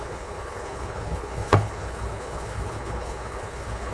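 Sharp knocks from handling a plastic knitting loom and loom hook while wrapping yarn over the pegs: one crisp knock a little under two seconds in and a smaller one near the end, over a steady low hum.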